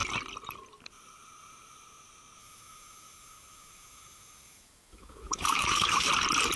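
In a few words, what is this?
scuba bubbles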